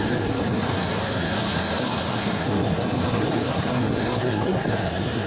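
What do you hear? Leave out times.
Motorcycle riding along a road: the engine's steady drone under heavy wind noise on the microphone.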